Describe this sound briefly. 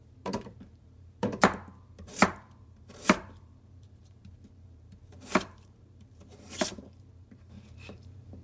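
Kitchen knife chopping peeled potatoes into chunks on a wooden cutting board.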